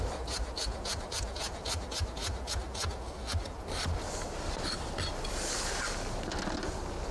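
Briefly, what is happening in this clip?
Chef's knife slicing a raw carrot on a wooden cutting board.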